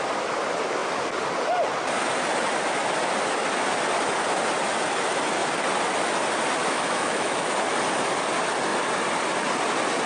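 Whitewater rapids of the Salmon River rushing steadily. About one and a half seconds in comes a single short, high chirp.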